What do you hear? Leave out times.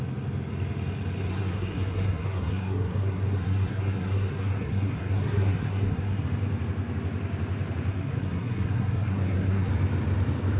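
Hitachi diesel-electric locomotive's engine running with a steady low hum, growing gradually louder as it hauls a passenger train out of the station.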